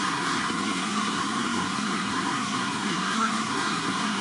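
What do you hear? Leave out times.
Small motorcycle engine idling steadily, a constant hum that does not change in pitch.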